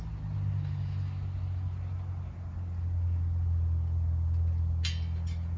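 Steady low machine hum, slightly louder in the middle, with two light clicks near the end.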